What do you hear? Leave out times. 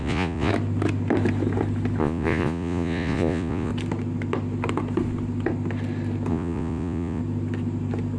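Kittens clawing and batting at a cardboard shoebox.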